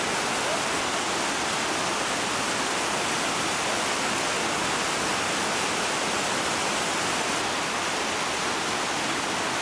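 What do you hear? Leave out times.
Whitewater rapid on the Upper Gauley River, big river water pouring through and over boulders: a loud, steady, unbroken rush of water.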